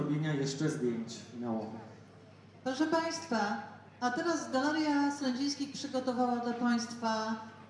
Binaural recording of an unknown fair or festival.
Recorded with Soundman OKM on Sony PCM D100
28 May 2017, ~16:00